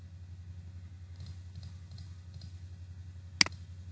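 A single sharp computer-mouse click about three and a half seconds in, over a steady low electrical hum, with a few faint soft ticks in the second before it.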